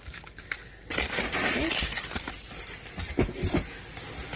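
Small cardboard boxes with plastic wrapping being handled and shifted: scattered rustling, crinkling and light knocks.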